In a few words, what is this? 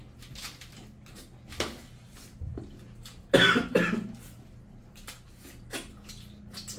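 cough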